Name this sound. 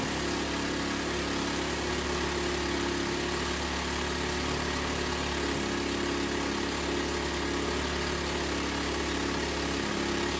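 ATV engine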